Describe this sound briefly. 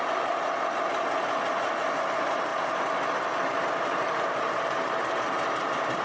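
Idling diesel-electric locomotive engine (a State Railway of Thailand Alsthom ALS-class unit) running steadily.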